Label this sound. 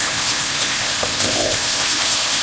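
simmering pot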